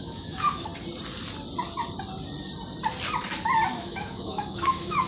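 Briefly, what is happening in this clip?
Young puppies whimpering and squeaking in many short, high cries, with a few sharp clicks in between.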